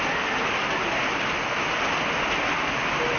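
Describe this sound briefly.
Rain falling steadily on concrete ground and walls, an even rushing hiss that holds at the same level throughout.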